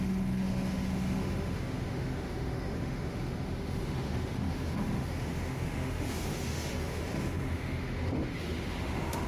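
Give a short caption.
Kobelco SK200-8 hydraulic excavator's diesel engine running steadily while the boom and bucket are worked.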